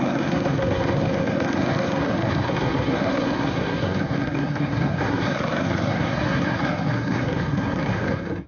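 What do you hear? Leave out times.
Electric scroll saw running, its blade cutting a curved piece out of a small wooden block, a loud steady mechanical buzz.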